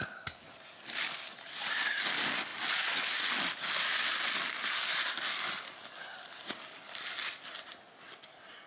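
Rustling and crinkling of tent nylon and a puffy jacket as a person crawls out of a small tent. It is busiest between about one and a half and five and a half seconds in, then thins to soft, scattered rustles.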